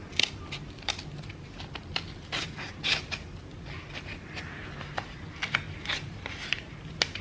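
Scissors snipping through folded paper in short, irregular cuts while a small circle is cut out.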